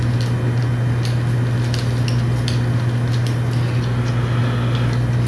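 A steady low hum throughout, with scattered faint clicks and ticks of small metal steam-port adapters being handled and threaded by hand into the cylinder heads.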